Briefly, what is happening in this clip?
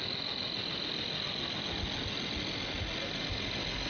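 Radio-controlled model heavy-haulage truck driving.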